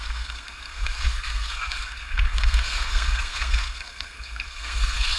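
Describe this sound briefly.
Wind buffeting a GoPro's microphone at skiing speed, a low rumble.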